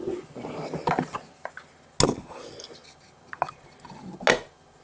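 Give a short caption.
Cafetière with a glass jug in a black plastic frame, freshly filled with boiling water.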